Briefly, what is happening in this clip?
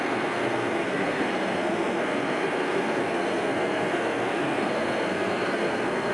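Steady cockpit noise of an Embraer Phenom 100 climbing after takeoff: an even rush of airflow and the running of its twin Pratt & Whitney PW617F turbofans, with a thin high whine held at one pitch.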